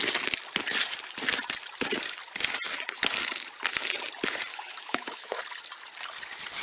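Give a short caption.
Small creek running over stones, a steady rush of water.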